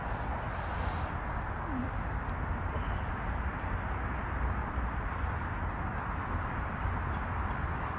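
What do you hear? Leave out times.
Steady low rumbling background noise picked up by a head-mounted action camera's microphone outdoors.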